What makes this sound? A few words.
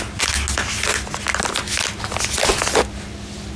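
plastic wrapper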